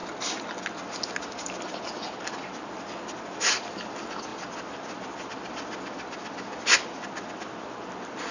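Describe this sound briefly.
Small dog pawing and nosing at a treat-stuffed sock snake toy on carpet.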